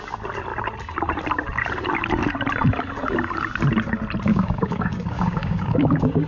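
Underwater sound as the camera rises through the water: gurgling, rushing water around the camera, with scattered clicks and crackles throughout.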